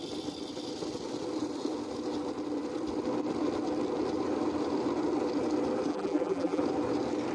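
Baratza Encore burr coffee grinder running, its motor turning the burrs as they grind coffee beans, a loud, steady whir.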